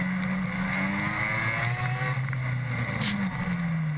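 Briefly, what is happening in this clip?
Snowmobile engine running under load.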